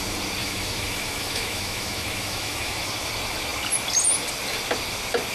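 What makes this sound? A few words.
birds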